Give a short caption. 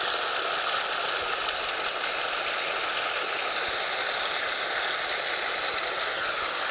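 Loud, steady rushing of shallow mountain-stream water close to the microphone.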